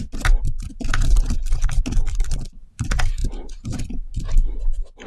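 Typing on a computer keyboard: rapid key clicks in three runs separated by brief pauses, as a line of code is typed out.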